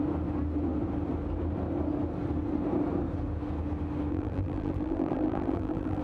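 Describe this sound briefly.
Funicular railway car running down its track, heard from inside the car: a steady rumble with a constant mid-pitched hum.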